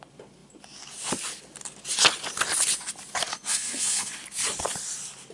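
Book pages being turned and flipped by hand: a run of papery rustles and crackles starting about a second in and lasting some four seconds.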